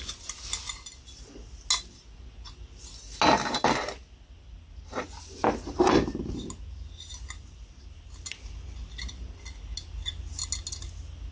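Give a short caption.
Scattered metal clinks and knocks as small kerosene-stove parts, the toothed wick-adjuster spindles among them, are handled and set down on a wooden workbench.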